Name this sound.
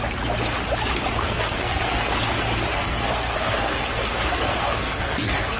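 water lapping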